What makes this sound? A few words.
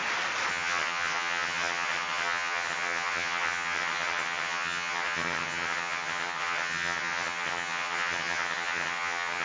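audience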